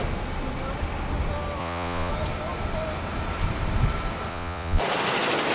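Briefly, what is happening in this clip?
Road vehicle engines and traffic in a series of cuts.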